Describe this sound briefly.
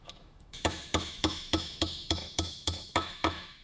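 Hammer tapping a stud through the joined crankcase halves of a Harley-Davidson WLC 45ci engine.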